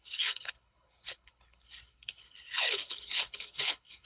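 Blue painter's tape being pulled off its roll in about five quick peeling rasps, louder in the second half.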